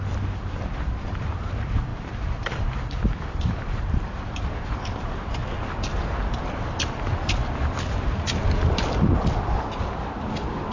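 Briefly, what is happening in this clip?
Traffic on a city street: cars driving by.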